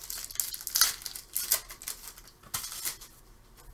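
Foil wrapper of an Upper Deck SP Authentic hockey card pack crinkling and tearing as it is opened by hand, in several short rustling bursts, the loudest about a second in. Near the end come lighter sounds of cards being handled.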